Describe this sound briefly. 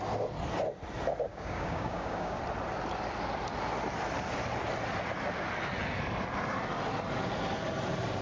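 Steady, loud rush of interstate traffic passing at highway speed, cars and trucks going by close to the shoulder.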